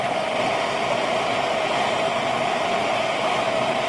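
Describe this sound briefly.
Gas torch flame burning with a steady hissing roar, a humming tone running through it, as it heats an aluminum square-tube joint while HTS-735-11 low-temperature rod is melted into the seam.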